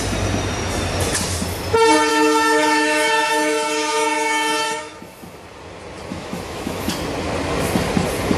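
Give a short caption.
WDP4D diesel locomotive passing at speed, its engine whine falling in pitch as it goes by.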